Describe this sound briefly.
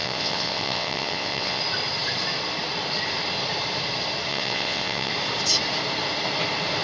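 Intermodal container freight wagons rolling past: a steady rumble of steel wheels on rail, with scattered sharp clicks as wheelsets cross rail joints and a thin high wheel squeal.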